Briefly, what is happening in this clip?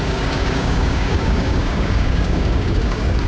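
Lifted pickup truck's engine running close by with a steady low rumble.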